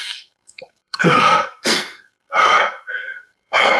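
A man breathing hard with several heavy breaths in a row, about one a second: he is out of breath from high-intensity bodyweight exercise.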